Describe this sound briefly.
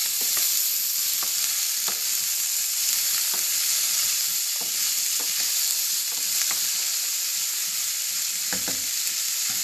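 Diced beetroot frying with onions in hot oil in a stainless-steel saucepan: a steady sizzle with stirring.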